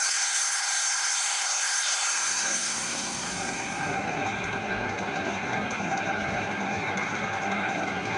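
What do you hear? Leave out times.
Benchtop drill press running steadily while it drills holes in a metal plate, with an even motor hum.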